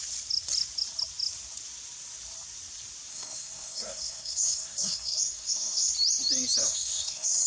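A small bird calling in high, thin chirps: a few short even notes about half a second in, then from about four seconds a quickening series of rising chirps. Insects buzz steadily underneath.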